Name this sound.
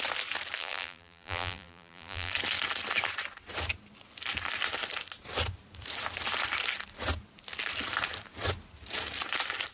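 slime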